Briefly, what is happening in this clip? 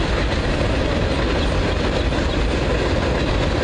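Freight cars of a long train rolling steadily across a rail overpass: a continuous rumble of steel wheels on the rails.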